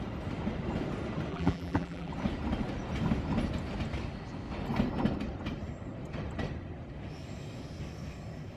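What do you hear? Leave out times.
Passenger coaches of a train rolling past close by, their wheels clicking rapidly over the rail joints.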